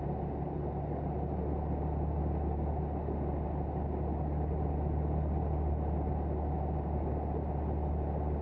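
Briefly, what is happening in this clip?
Small motorboat engine running steadily at constant speed, a low, even drone.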